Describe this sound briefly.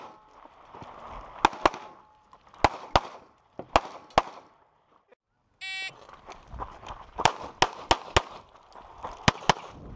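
Pistol shots fired rapidly in strings, mostly in quick pairs.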